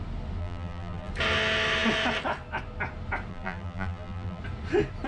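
A 12-volt DC vibration motor with an offset weight, fixed inside a severed-hand prop, spins up for about a second and buzzes the hand, followed by a run of light clicks and knocks, about three a second.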